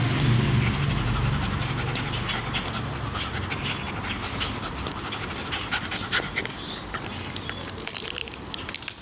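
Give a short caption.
Miniature pinscher gnawing a wooden stick: repeated sharp crunching clicks of teeth splintering the wood, with the dog panting.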